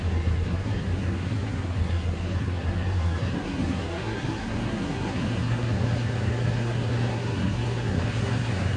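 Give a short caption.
Carbureted Chevrolet LT1 small-block V8 running on an engine dyno, heard through the dyno cell window.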